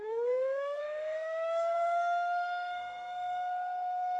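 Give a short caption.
A siren winding up.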